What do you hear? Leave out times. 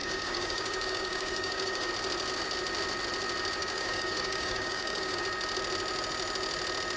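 Helicopter cabin noise heard through an open microphone: a steady whine made of several held tones over an even rushing hiss.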